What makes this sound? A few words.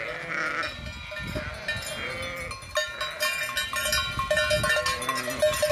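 livestock bells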